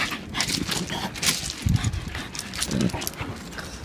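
Dogs play-fighting on gravel: stones crunch and scrape under their paws in quick irregular scuffs, with a short low dog vocalization about three seconds in.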